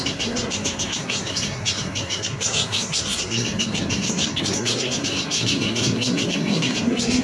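A flock of European goldfinches chirping in a rapid, continuous run of short high twitters, several a second.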